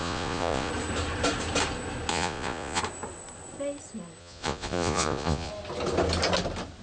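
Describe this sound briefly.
Luth & Rosén traction elevator car travelling, heard from inside the car: a steady running hum with a thin high whine.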